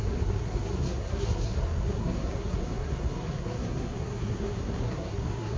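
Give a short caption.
Steady low rumble of a moving passenger train car rolling over the rails, heard from inside the rear car of Amtrak's California Zephyr.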